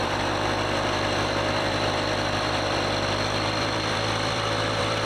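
Engine of an off-road SUV running steadily at idle, without revving. It has an even low pulsing.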